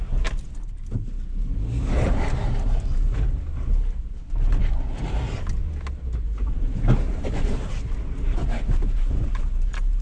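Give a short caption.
2019 Suzuki Jimny's 1.5-litre petrol four-cylinder engine running at low revs, heard from inside the cabin as it crawls over rocky off-road ground in four-wheel drive, with scattered knocks and rattles over the rocks.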